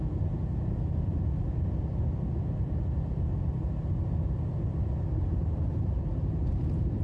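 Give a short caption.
Inside a semi-truck's cab at highway cruising speed: the steady low drone of the diesel engine with tyre and road noise, unchanging throughout.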